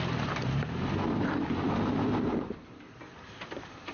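Toyota FJ Cruiser's 4.0 L V6 engine working under load as the vehicle crawls a steep, rutted dirt track. It is loud for about the first two and a half seconds, then falls away to a quieter run with a few scattered clicks.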